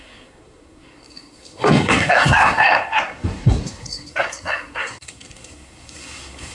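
A cat leaping after a thrown toy and landing, with heavy thumps on the wooden floor, mixed with squeaky animal-like cries. Near the end comes a quick run of about five short high calls.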